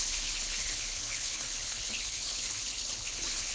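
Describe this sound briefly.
Chicken pieces sizzling in hot oil in an aluminium wok: a steady high hiss, with a few faint clicks as more pieces are laid in with metal tongs.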